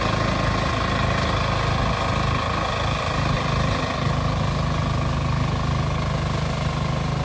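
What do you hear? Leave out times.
Small walk-behind rice combine harvester running steadily as it works through the rice, its engine note carrying a steady higher whine.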